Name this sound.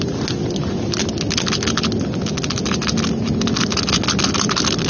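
campfire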